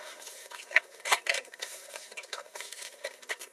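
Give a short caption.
Irregular light clicks, taps and rubbing from wiping the inside of a storage cabinet with a damp cloth.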